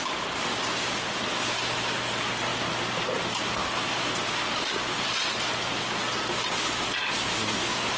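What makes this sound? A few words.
ambience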